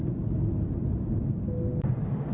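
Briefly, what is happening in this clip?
Inside the cabin of a Swiss jet airliner climbing after takeoff: the steady low drone of the engines and rushing air.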